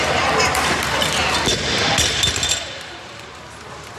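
A barbell loaded to 350 lb with rubber bumper plates is dropped from a power clean onto the gym floor. It lands with a heavy thud about 1.5 s in, a louder one about half a second later, then a few smaller bounces before it settles.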